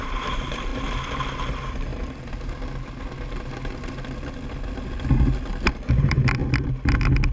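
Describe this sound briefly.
DN iceboat's steel runners rumbling steadily over the ice.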